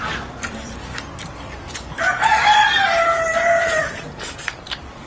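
A rooster crowing once: one long call starting a little over one and a half seconds in and lasting about two seconds, dipping slightly in pitch at the end.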